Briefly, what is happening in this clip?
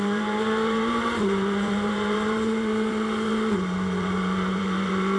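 Onboard sound of a Ferrari 488 GT3's twin-turbo V8 racing engine under hard acceleration.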